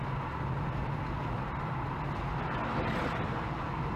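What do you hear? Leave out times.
Steady car cabin noise at motorway speed: an even low rumble of tyres and engine with wind, and a faint constant whine above it.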